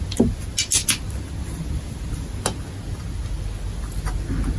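A few faint clicks of small metal hand tools being picked up and handled, a cluster about a second in and one more a little later: a carb jet driver bit being taken up and set onto a carburetor jet. Otherwise little more than faint handling noise.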